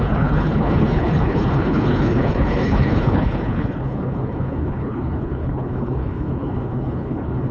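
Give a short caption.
Steady jet turbine noise from an airliner on the apron.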